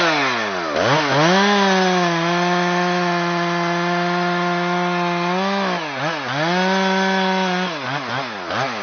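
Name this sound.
chainsaw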